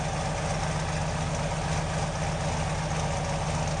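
Chevrolet 383 stroker V8 idling steadily, heard at the tailpipes of its dual exhaust with full-length headers and Hooker turbo mufflers. The engine is not yet fully warmed up and is still on the fast-idle cam.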